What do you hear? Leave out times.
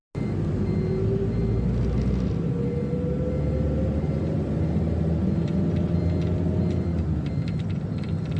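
A minivan's engine running on the road, with steady road noise; the engine pitch rises and falls slowly as it speeds up and slows.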